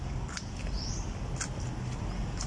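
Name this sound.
rooster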